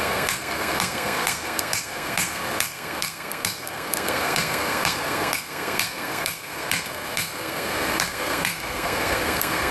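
Hand hammer striking a red-hot railroad spike on a granite rock anvil, forging it out into a knife blade: sharp blows at about two a second with a short ring, stopping near the end with one last light tap.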